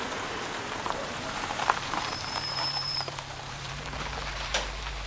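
A car pulling up slowly, its engine a low steady hum that comes in about halfway through, with a few faint clicks.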